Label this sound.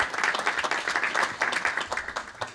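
applause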